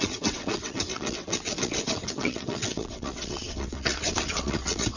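A finger scratching the silver scratch-off coating on a printed paper map, a rapid run of short scratching strokes.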